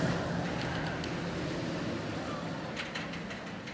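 Steel Vengeance roller coaster train rumbling along its track, fading as it moves away, with a few light clicks near the end.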